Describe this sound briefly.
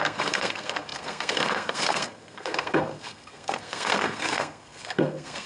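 A brown paper grocery bag rustling and crinkling in repeated bursts as lunch items are pulled out of it, with a few dull knocks as items are set down on a wooden table.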